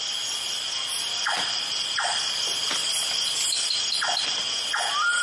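Night insect chorus of crickets: a steady high-pitched trilling, with a few short chirps and, near the end, a wavering whistled call.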